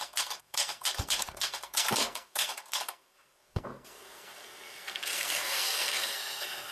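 Quick, irregular clicks of keys being typed, bunched in short runs for about three seconds. Then a soft rushing noise swells and fades over about four seconds.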